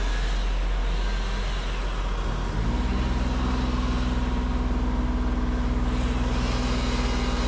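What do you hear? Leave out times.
Heavy diesel engine running steadily.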